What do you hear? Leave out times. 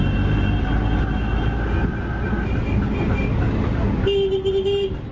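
Auto-rickshaw engine running with a steady low rumble in street traffic while vehicle horns honk.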